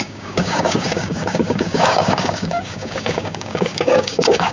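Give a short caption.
Hands rubbing and pressing adhesive tape down on a small speaker box, with scraping and rustling.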